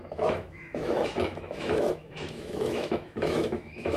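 Wooden spatula stirring and scraping thick homemade fruit jam around a clay pot, in repeated strokes at about two a second.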